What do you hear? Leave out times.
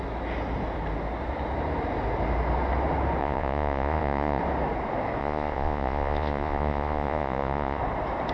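Street traffic and wind noise heard from a bicycle helmet camera while riding: a steady rumble of passing vehicles.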